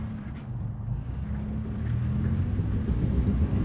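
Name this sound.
truck engine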